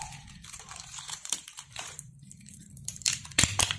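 Clear heat-shrunk plastic wrap crinkling and tearing as it is peeled by hand off a new CVT pulley face, with sharper, louder crackles from about three seconds in.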